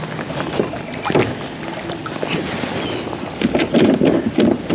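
Water sloshing around a fishing kayak, with a sharp knock about a second in and a cluster of louder knocks and splashes near the end.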